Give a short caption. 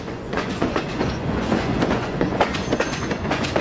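Long freight train rolling past.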